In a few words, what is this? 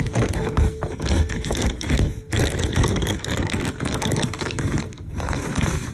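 plastic bag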